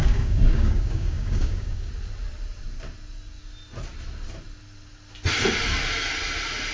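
Budapest M1 Millennium Underground train coming to a stop, its low running rumble fading away, then a sudden hiss of compressed air about five seconds in that holds steadily as the car stands at the platform.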